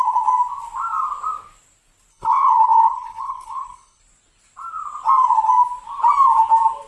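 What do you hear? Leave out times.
Caged zebra dove (perkutut) cooing.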